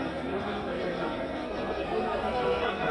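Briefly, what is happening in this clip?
Crowd chatter: many voices talking over one another at a steady level, with no single speaker standing out.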